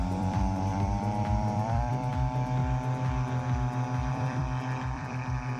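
Paramotor's two-stroke engine and propeller running hard for a takeoff run, its pitch rising about one and a half seconds in as the throttle opens, then holding steady.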